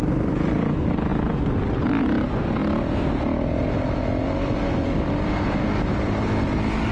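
Dirt bike engine running under a heavy low rumble, its pitch drifting slowly up and down as the throttle changes.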